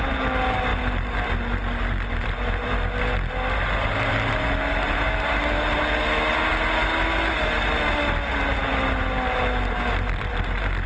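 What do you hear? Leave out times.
Onboard sound of a Legends race car's motorcycle-derived engine running at racing speed, its note rising and falling in long repeated sweeps as the driver accelerates and lifts off lap after lap. Steady wind and road noise throughout.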